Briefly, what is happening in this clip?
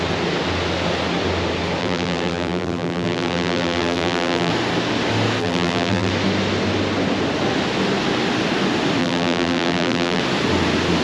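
Steady rush of fast-flowing stream water, an even noise with no breaks.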